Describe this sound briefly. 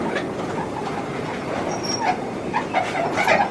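Narrow-gauge freight wagons rolling slowly along the track, wheels clicking over the rail joints.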